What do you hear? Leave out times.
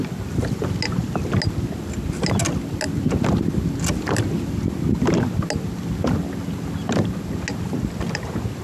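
Small waves slapping against a kayak's hull.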